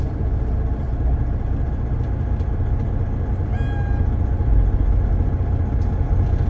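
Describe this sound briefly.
Car driving on city streets.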